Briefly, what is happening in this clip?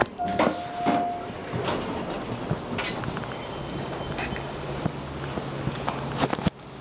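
Otis Series 1 hydraulic elevator heard from inside the cab.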